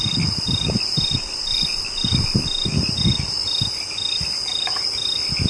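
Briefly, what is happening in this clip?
A palette knife and a wooden scraper mix and spread a powder-and-lacquer putty on a wooden board.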